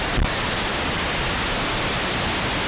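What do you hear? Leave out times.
Loud steady hiss of static from a dashcam's audio recording.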